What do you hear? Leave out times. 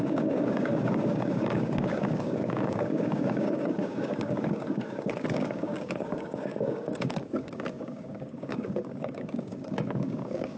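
Voodoo Bizango mountain bike ridden over a rough dirt trail: a steady rumble of tyres on dirt, with the bike clattering and rattling at every bump.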